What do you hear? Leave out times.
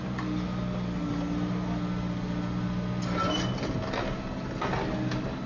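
Komatsu PC200 hydraulic excavators at work: a steady diesel engine drone with a hydraulic whine that shifts in pitch.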